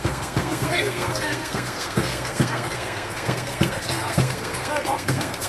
Women's March, Mayfair, London, UK - Women's Rights are Human Rights
This is the sound of the crowd from one listening place within the Woman's March 21st January, 2017. Recorded with binaural microphones. You can hear helicopters, drums, chat, chants, and me admitting that though I don't like crowds sometimes you have to brave them anyway.